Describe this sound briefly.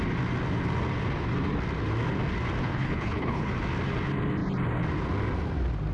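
Steady low rumble of a vehicle on the move: engine drone and road noise, with no break or change in character.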